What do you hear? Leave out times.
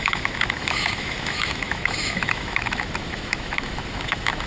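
Water lapping and slapping against the hull of a small aluminium boat.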